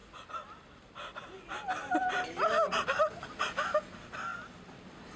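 People laughing and gasping, with excited cries loudest about two to three seconds in, over a steady rushing background noise.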